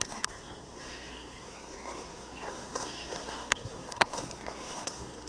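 Footsteps through dry roadside grass, with a few sharp ticks. Faint short rising bird chirps sound now and then in the background.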